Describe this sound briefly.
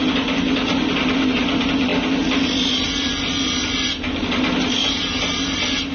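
Workshop machinery.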